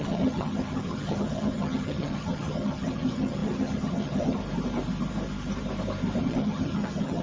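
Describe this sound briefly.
Steady hum of running aquarium equipment with a light churning of moving water.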